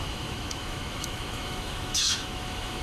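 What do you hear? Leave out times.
Steady low rumble of rushing water from the open dam spillway.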